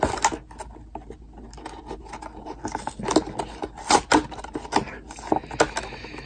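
Hands working open the top flap of a cardboard trading-card box: scattered sharp clicks and crackles of the paperboard, the loudest a little past halfway.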